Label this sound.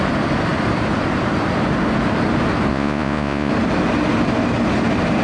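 vehicle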